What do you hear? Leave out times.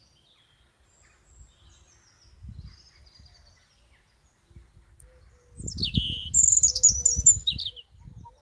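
European robin singing.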